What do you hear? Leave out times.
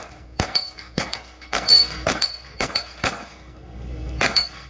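A 9mm pistol-caliber carbine firing rapid strings of shots, about thirty in quick pairs and runs.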